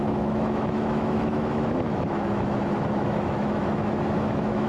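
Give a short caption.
Ducati Hypermotard 939's L-twin engine at speed on track: it revs up, drops off suddenly and winds down as the bike slows for a corner.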